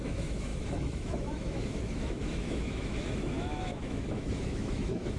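Steady running rumble of the Nilgiri mountain train heard from inside a moving carriage, with wind buffeting the microphone.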